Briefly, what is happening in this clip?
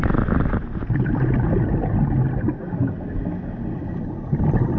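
Underwater sound of scuba diving: a steady low rumble with the gurgle of divers' exhaled regulator bubbles, rising and falling in level.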